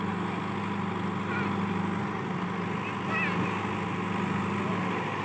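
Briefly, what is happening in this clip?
JCB 3DX backhoe loader's diesel engine running at a steady, even drone while the rear backhoe arm digs and dumps soil.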